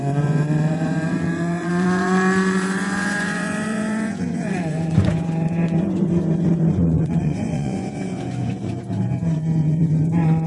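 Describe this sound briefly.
Proton Saga FLX's Campro four-cylinder engine under racing load, heard from inside the cabin.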